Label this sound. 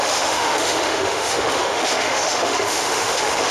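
steam train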